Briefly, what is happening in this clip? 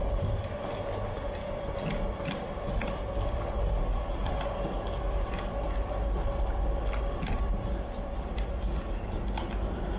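Insects singing in one steady, unbroken high trill over a low rumble, with a few scattered clicks.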